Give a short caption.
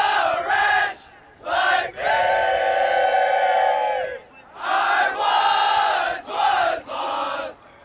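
A huddle of young men loudly singing a team chant together, in phrases broken by short pauses.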